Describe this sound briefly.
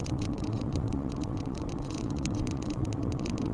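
A moving car heard from inside the cabin: steady road and tyre noise with a low, even engine hum, and a rapid, irregular crackle over it.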